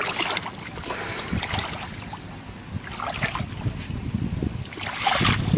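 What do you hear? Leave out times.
Feet wading through shallow muddy water.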